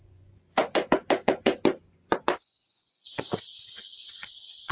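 A quick, even run of about eight sharp knocks, roughly five a second, followed after a short pause by a steady high-pitched buzz with a few scattered clicks.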